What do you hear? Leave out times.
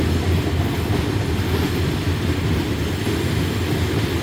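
Freight train of hopper wagons passing close by.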